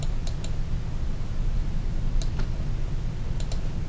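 Light clicking from computer input devices, a few scattered clicks in small clusters, over a steady low hum.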